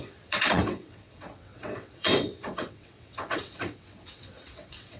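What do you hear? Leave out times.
Metal clanks and clicks of a steel winch mounting plate and its bolts knocking against the vehicle's frame as they are fitted by hand.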